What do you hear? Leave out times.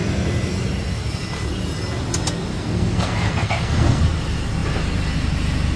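Toyota Fortuner VNT turbo-diesel engine running steadily through a full aftermarket exhaust with no resonator.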